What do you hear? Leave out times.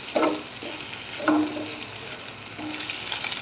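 Scrambled eggs sizzling in a nonstick frying pan while a silicone spatula stirs them. The spatula knocks and scrapes against the pan in an irregular string of short strokes over a steady sizzle.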